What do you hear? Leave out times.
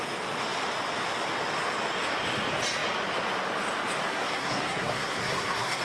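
A train of 750 mm narrow-gauge passenger coaches rolling slowly past.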